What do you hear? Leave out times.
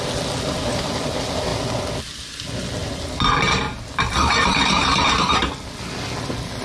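Morel mushrooms sizzling in hot butter in a stainless-steel skillet as they are stirred.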